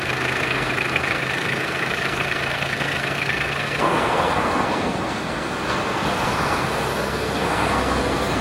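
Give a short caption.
Freight train of rail tank cars rolling past.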